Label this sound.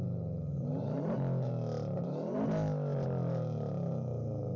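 car exhaust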